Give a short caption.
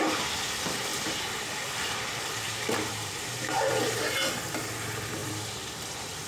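Chicken pieces sizzling in hot oil in an aluminium pot while a metal ladle stirs them, clinking sharply against the pot a few times over a steady frying hiss.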